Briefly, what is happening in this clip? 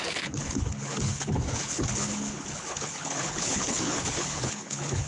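Water splashing and sloshing in a tub as a black bear bathes, paddling and thrashing in it, with many short splashes.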